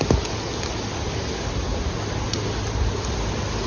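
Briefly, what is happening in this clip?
A wood campfire crackling quietly, with a few sharp pops.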